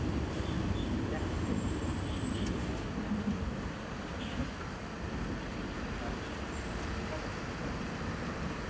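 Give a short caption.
City road traffic: a steady wash of passing cars and engines, with people talking in the background.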